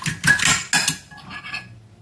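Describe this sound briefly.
Metal fork whisking beaten eggs and milk in a ceramic bowl, with rapid clicking of the fork against the bowl.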